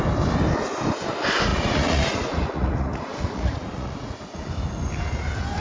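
Wind noise on the microphone, with the faint, slightly wavering whine of a small FPV drone's motors in the distance.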